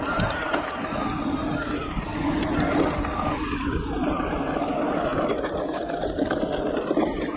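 Electric mountain bike ridden along dirt singletrack: a steady hum from the Giant Reign E+'s Yamaha-built SyncDrive motor over tyre rumble, scattered rattles and clicks from the bike, and wind on the microphone. The noise drops off briefly near the end.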